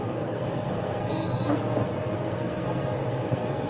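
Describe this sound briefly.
Steady hum of a fan-like kitchen appliance.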